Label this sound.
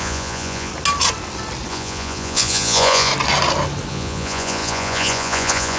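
wok cooking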